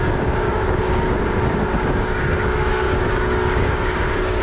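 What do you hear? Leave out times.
Motorboat engine running steadily at cruising speed, a constant drone with a few steady tones, mixed with the rush of water along the hull.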